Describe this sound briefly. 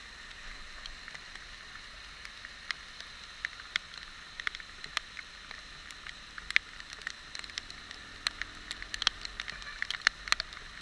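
Rain tapping irregularly on a motorcycle-mounted camera while riding, over a steady hiss and low rumble of wind and tyres on a wet road.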